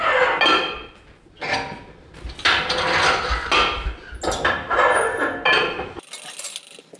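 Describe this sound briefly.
Metal barbell weight plates clanking and clinking against the bar and each other in several separate bursts, with a short metallic ring after the louder hits.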